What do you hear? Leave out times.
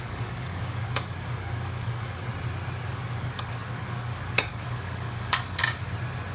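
Metal spoon clinking and scraping against a nonstick pan while corned beef is stirred as it fries in oil: irregular sharp clicks over a steady low hum.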